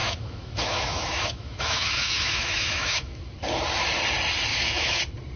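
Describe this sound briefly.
Airbrush spraying opaque white paint in short bursts.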